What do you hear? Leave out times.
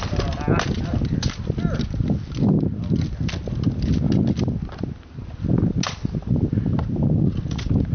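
Swords striking shields and blades during armoured sword-and-shield sparring: many sharp, irregular cracks, some in quick pairs, over a low rumble.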